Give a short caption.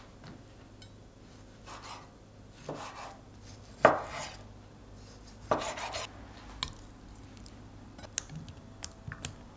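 Kitchen handling sounds.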